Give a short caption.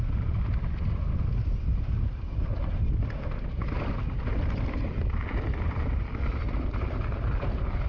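Downhill mountain bike ridden fast over rough trail, heard from an action camera: heavy wind buffeting on the microphone over the hiss of tyres on dirt, with frequent knocks and rattles from the bike hitting bumps.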